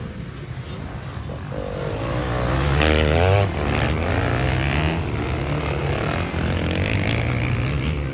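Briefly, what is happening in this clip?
Several motocross dirt bikes racing, their engines revving up and down with quick rises and drops in pitch as the riders work the throttle and shift.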